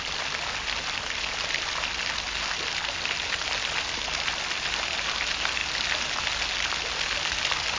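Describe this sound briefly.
Fountain jets spraying and splashing back into the basin: a steady hiss of falling water with a fine patter of droplets.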